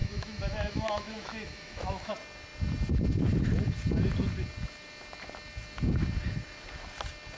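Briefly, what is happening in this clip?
Water from a spring fountain's two metal pipe spouts running in thin streams and splashing steadily into the basin.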